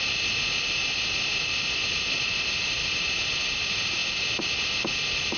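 Steady hiss and hum of recording noise. Near the end, three short clicks about half a second apart.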